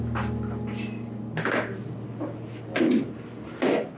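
A door opening and a person walking in: a few soft knocks and thuds, the loudest just before the end, over faint room tone.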